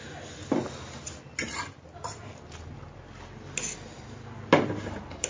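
Metal forks clinking and scraping against plates of noodles as two people eat, in a handful of separate short clinks.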